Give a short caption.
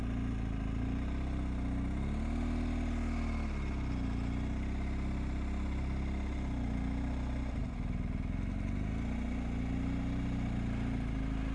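BMW GS Adventure motorcycle engine running steadily on the move.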